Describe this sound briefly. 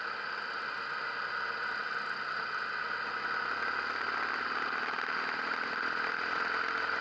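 Harley-Davidson motorcycle's V-twin engine running steadily while riding on the road, picked up by a camera mounted on the bike, with road and wind noise.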